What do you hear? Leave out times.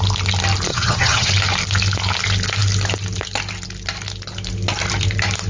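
Peanuts and cumin seeds frying in hot oil in a stainless steel kadhai: a steady sizzle full of small crackles and pops, while a metal spoon stirs them and scrapes against the pan. This is the tempering stage of the dish.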